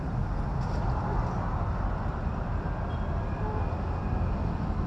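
Street-market background noise: a steady low rumble of traffic with faint voices.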